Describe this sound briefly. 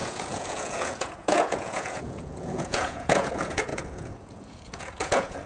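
Skateboard on concrete.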